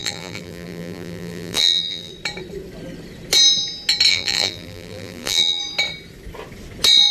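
Hammer blows on a steel drift driving a bearing cup into a truck wheel hub: sharp metallic strikes about every two seconds, each ringing briefly, with a few lighter taps between.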